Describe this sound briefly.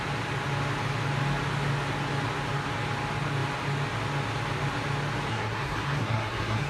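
Steady background hiss with a low hum and a thin steady whine, unchanging, like a fan or electrical noise in a small room.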